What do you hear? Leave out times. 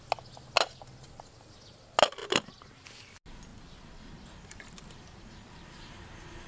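A few sharp clinks of glass and metal as a glass lid is set onto a steel cooking pot.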